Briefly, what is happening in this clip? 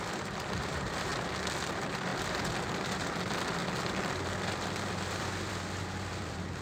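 Heavy rain drumming on a moving car's roof and windshield, heard from inside the cabin as a dense, steady hiss.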